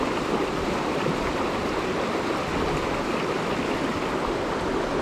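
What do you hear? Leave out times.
Shallow river running over stony riffles: a steady rush of water.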